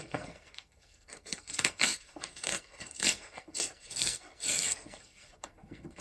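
Sheets of paper being handled: crinkling and rustling in a run of irregular bursts, busiest through the middle.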